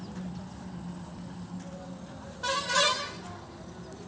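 A vehicle horn honks once briefly, a little over halfway in, the loudest sound, over a steady low hum.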